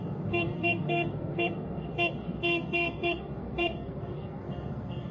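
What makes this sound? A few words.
vehicle horn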